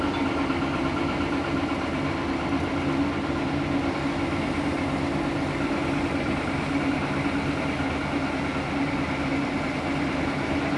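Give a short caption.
Caterpillar 330D L excavator's diesel engine running steadily while the machine digs and loads dirt into a dump truck, its pitch holding even throughout, with no distinct knocks or bangs.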